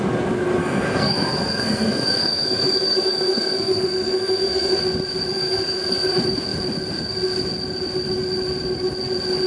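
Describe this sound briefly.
Rhaetian Railway Bernina line train running, heard from a carriage window, with its wheels squealing on a curve.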